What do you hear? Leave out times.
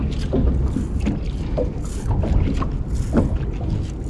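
Water sloshing against the hull of a small drifting boat.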